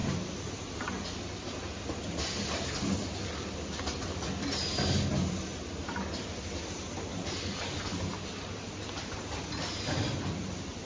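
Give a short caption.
Corrugated paper cupcake-mould forming machine running: a steady mechanical clatter.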